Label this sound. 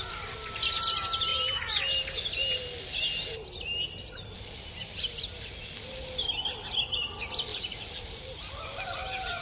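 stick on sand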